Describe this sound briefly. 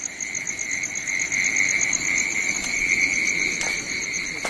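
A steady chorus of crickets and other night insects at two pitches, a high pulsing trill over a lower continuous chirr.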